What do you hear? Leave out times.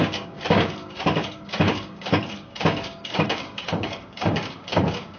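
A shop press being worked to push the front wheel hub out of the steering knuckle.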